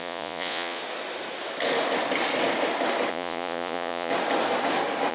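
Trial motorcycle engine running with sharp throttle blips about half a second and nearly two seconds in, after which it runs steadily louder, echoing in a large indoor hall.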